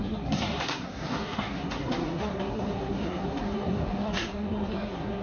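X10 electric commuter train heard from inside the carriage: a steady low rumble, with a few short hisses about half a second in and one more about four and a half seconds in.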